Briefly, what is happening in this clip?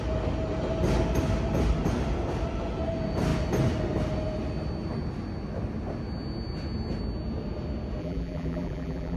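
R188 subway train running on the 7 line, its wheels clicking rhythmically over the rail joints.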